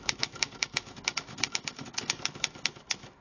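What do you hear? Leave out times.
1963 Olivetti Lettera 22 portable manual typewriter being typed on: fast runs of sharp key and typebar strikes on the platen, broken by a few short pauses.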